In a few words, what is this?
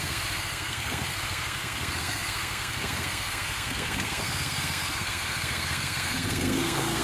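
small engine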